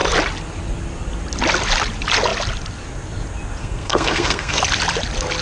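Hooked bass splashing and thrashing at the water's surface beside a kayak as it is brought in: several short splashes, coming thicker toward the end.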